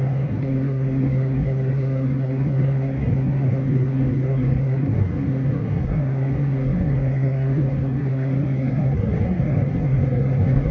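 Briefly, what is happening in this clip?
New Holland T7.245 tractor engine running steadily under load, heard from inside the cab as an even drone. There are a few faint clicks.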